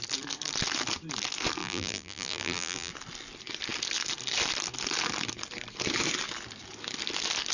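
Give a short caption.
Foil trading-card pack wrappers crinkling and being torn open by hand, in short irregular bursts of crackle.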